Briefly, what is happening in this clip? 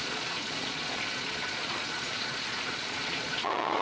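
Shower spray running steadily onto a man in a shower cubicle.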